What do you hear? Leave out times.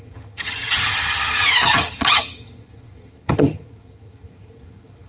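Cordless drill driving a screw into a timber beam.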